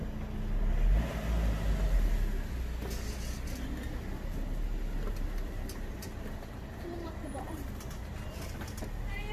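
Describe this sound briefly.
Car engine idling close by.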